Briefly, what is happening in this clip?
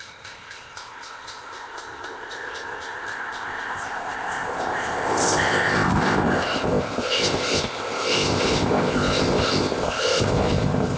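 Amtrak Northeast Regional train, an ACS-64 electric locomotive hauling Amfleet coaches, passing through a station at speed.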